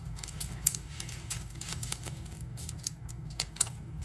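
Papery garlic skins crinkling and tearing as smashed cloves are peeled by hand: faint, scattered crackles over a steady low hum.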